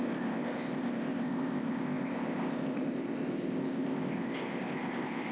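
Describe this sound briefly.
Steady, loud rumble of vehicle engines and road traffic, unbroken and even in level.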